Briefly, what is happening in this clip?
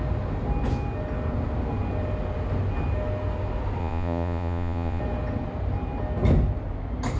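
Toei 5500 series subway train with a steady low rumble.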